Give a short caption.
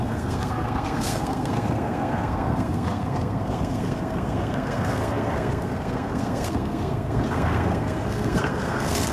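A small motorboat's engine running steadily, with wind buffeting the microphone and a few brief clicks.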